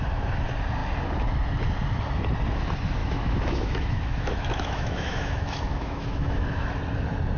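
Strong wind buffeting the microphone as a steady rough rumble, with a few faint clicks and handling knocks about halfway through.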